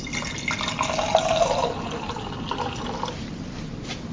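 Water being poured from a plastic cup into a glass jar, splashing for about three seconds before it stops.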